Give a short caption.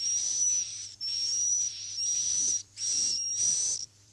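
Edible-nest swiftlet roosting calls ('suara inap'), the lure sound used to draw swiftlets into a nest house.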